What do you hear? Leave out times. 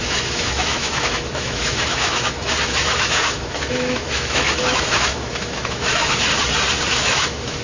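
Powdered sugar and cornstarch being rubbed by hand through a fine-mesh metal sieve: a scratchy rubbing hiss of powder against the mesh, in stretches with short pauses.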